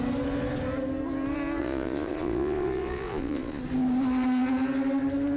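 Racing motorcycle engine under hard acceleration, loud, its pitch climbing steadily. It drops sharply at an upshift about three and a half seconds in, then climbs again.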